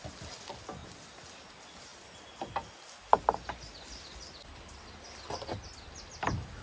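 Rough-sawn wooden boards and thin wooden stacking sticks clattering and knocking as they are laid on a lumber stack: a handful of sharp wooden knocks, loudest about three and a half seconds in and again near the end.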